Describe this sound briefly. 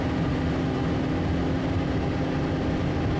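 Engine running steadily with a constant low hum, heard from inside the vehicle's cab as it moves.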